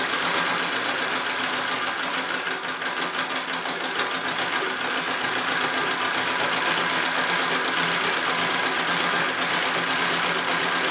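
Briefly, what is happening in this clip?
Singer 66 treadle sewing machine running at a steady pace, its needle stitching rapidly in a fast, even clatter during free-motion quilting.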